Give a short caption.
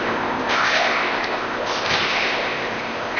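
Ice hockey skate blades carving and scraping the rink ice.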